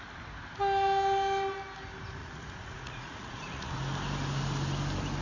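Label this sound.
locomotive horn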